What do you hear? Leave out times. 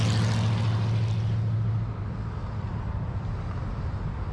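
Road traffic passing on a highway. A steady low engine hum builds as a vehicle passes close.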